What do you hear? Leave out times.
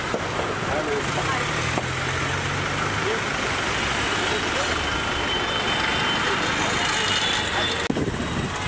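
Busy street traffic with car horns tooting and people's voices.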